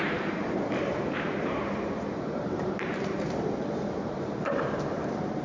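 Pool balls on a 9-ball table: a sharp click a little over two and a half seconds in as the cue strikes the cue ball, then about two seconds later a louder knock as the object ball is pocketed. Fainter knocks and room noise sit underneath.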